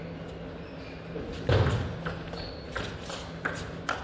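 A table tennis rally in a large hall: the celluloid ball clicks sharply off the rackets and table about twice a second. The rally is opened by one loud thud, the loudest sound, about one and a half seconds in.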